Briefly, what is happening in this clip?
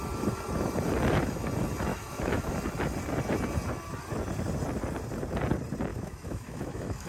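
Wind buffeting the microphone in gusts: a rumbling rush that rises and falls.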